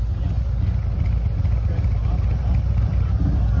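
Harley-Davidson Electra Glide Standard's Milwaukee-Eight V-twin engine running steadily at low riding speed, a deep continuous rumble.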